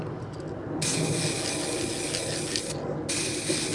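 Aerosol spray-paint can hissing in two bursts: the first about two seconds long starting a second in, the second shorter near the end. A steady low hum runs underneath.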